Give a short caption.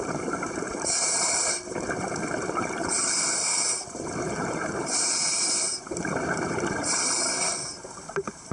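Scuba diver breathing through a regulator.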